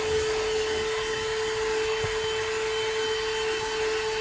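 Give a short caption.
HOTOR handheld 12 V car vacuum cleaner running steadily: a constant high motor whine over the rush of its suction as the nozzle is worked over a carpeted floor mat.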